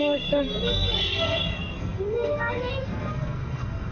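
A person's voice making drawn-out, wordless sounds in a few spells, over a steady low outdoor rumble.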